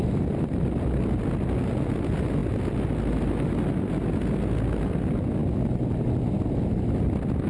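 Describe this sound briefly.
Loud wind rush on the wing-mounted microphone mixed with the ultralight trike's engine in flight.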